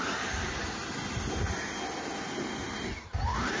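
Leaf blower switching on abruptly and blowing a steady jet of air into a transmission bellhousing, drying out the rinse water. About three seconds in it eases off for a moment, then spins back up with a rising whine.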